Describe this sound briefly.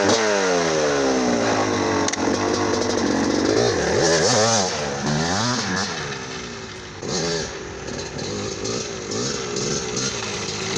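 Yamaha YZ two-stroke motocross engine, bored out to about 300 cc with an Athena big-bore kit and breathing through an FMF exhaust, running on its first start-up after the build.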